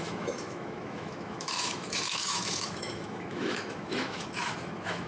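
Fried chicken being bitten and chewed, with a loud crisp crunch about two seconds in and smaller clicks of dishes or cutlery around it.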